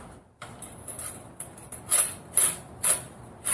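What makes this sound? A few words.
rag wiping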